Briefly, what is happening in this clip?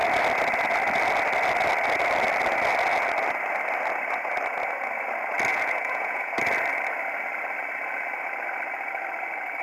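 Loud, steady wind rush and riding noise on a microphone mounted on a moving motorcycle.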